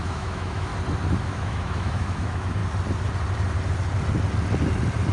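Steady low engine hum mixed with distant traffic noise.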